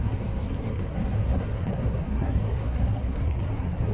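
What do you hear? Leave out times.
Steady running noise inside the passenger cabin of a limited express electric train at speed: a low rumble of wheels on rail with a faint steady hum running through it.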